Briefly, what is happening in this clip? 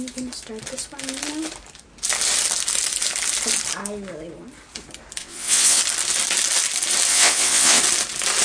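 Clear plastic packaging crinkling as bags of diamond-painting drills and the plastic-wrapped canvas are handled. It comes in spells.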